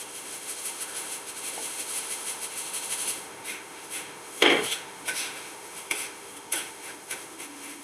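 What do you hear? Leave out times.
Metal fork stirring a dry flour and panko breadcrumb coating in a bowl.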